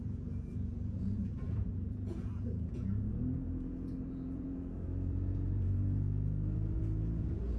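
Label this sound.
bus engine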